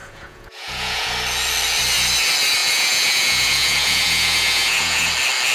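Angle grinder starting about half a second in, then grinding steadily against a thick-walled steel tube clamped in a vise, removing the bulk of the metal to rough in a taper.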